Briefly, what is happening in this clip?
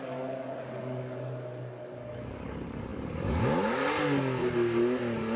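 Several different car engines in turn, revving and accelerating with their pitch rising and falling.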